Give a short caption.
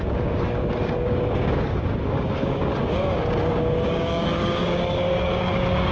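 A road vehicle under way.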